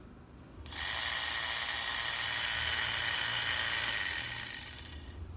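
Homemade brushed DC electric motor with copper-wound field coils running: a high-pitched whir with steady tones that starts suddenly about half a second in, holds steady, then dies away as the rotor spins down near the end.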